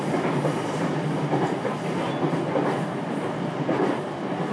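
JR East E721 series electric train running at speed, heard from inside the car: a steady rumble of wheels on the track with a louder knock about four seconds in.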